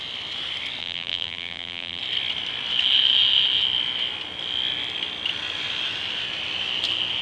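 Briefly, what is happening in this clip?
K'NEX model car's small electric drive motors and plastic gear train running with a steady high-pitched whine that swells and fades a little as the car moves about.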